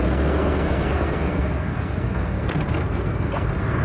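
Chevy Suburban V8 running at idle with a steady low hum, and the driver's door slammed shut about two-thirds of the way in, with a second sharp knock just after.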